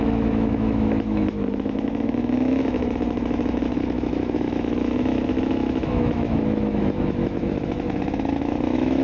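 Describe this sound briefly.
Quad ATV engine running while riding an off-road trail. Its pitch holds steady at times and rises and falls with the throttle.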